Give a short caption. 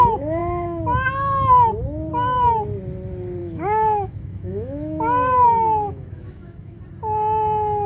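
Two domestic cats yowling at each other in a territorial standoff.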